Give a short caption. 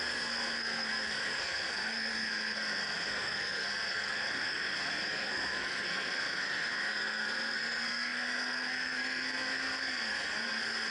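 Motorcycle ridden at road speed, heard from a helmet-mounted camera: a steady rush of wind and road noise over the engine note.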